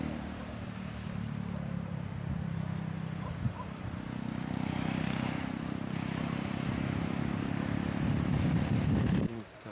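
A steady low rumble that swells near the end and then cuts off suddenly.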